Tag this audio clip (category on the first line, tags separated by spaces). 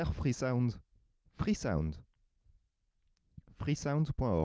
Speech > Solo speech
2025 20s France FR-AV2 freesound20 French male multi-take Shure SM58 Tascam